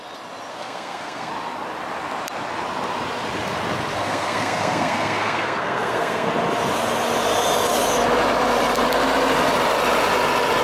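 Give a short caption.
Bogdan A30220 city bus driving past on a street.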